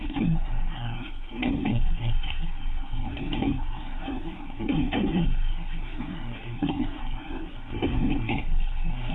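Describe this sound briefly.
Hudson single scull being rowed.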